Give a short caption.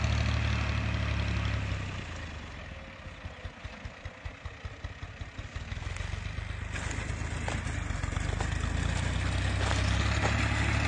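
Tractor engine running steadily while it drives a front-mounted reaper binder cutting wheat.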